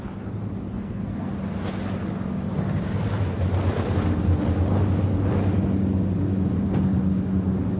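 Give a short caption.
Large high-speed powerboat's inboard engines running hard with a steady low drone, under the hiss and splash of the hull's spray.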